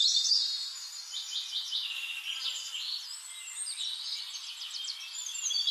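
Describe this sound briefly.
Several songbirds singing at once.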